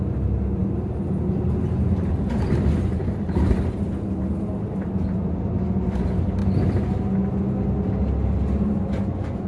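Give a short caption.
Nissan Diesel ADG-RA273MAN city bus heard from inside the cabin.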